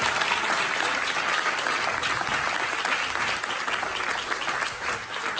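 Audience applauding: dense, steady clapping from a roomful of people that eases off slightly near the end.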